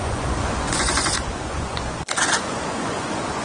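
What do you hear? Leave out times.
Camera shutter firing in rapid continuous-shooting bursts.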